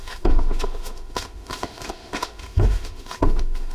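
Tarot cards being shuffled by hand, a soft rustle broken by several sharp knocks, the loudest about half a second in and just before three seconds.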